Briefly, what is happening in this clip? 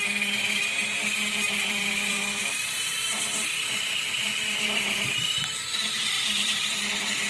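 High-speed rotary grinder whining steadily as it grinds out an intake port of a Hemi intake manifold.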